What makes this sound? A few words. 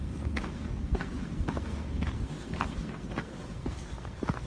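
footsteps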